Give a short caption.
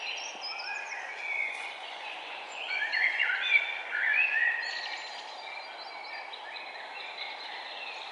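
Songbirds singing.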